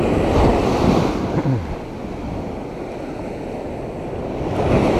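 Sea surf breaking and washing up the sand in shallow water. The wash swells over the first two seconds, falls back, and builds again near the end.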